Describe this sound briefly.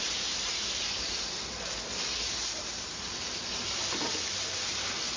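Steady hissing noise, even and unbroken, strongest in the high range.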